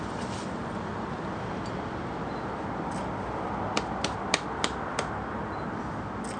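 A lead climber's metal gear clinking: five or so short, sharp clicks in quick succession about three and a half seconds in, over a steady background hiss.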